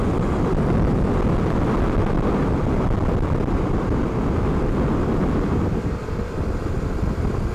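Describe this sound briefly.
Wind rushing over the microphone of a helmet camera on a moving motorcycle, with the bike's drive note faintly audible, its pitch slowly rising and falling.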